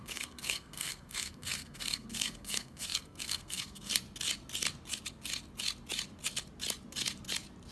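A metal spoon scraping the cut face of a raw half apple, grating the flesh into pulp. The strokes come in a steady rhythm of about four a second.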